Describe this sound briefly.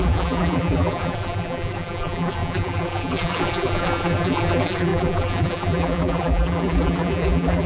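YH009A-3 fully automatic plug-insert crimping machine line running.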